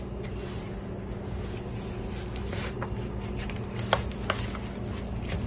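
Spatula scraping a thick cream-cheese and breadcrumb filling down the sides of a mixing bowl: faint soft scrapes and a few light clicks over a steady low hum.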